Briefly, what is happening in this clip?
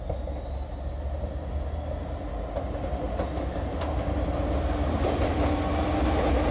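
Diesel-hauled engineering train of ballast wagons passing through at speed.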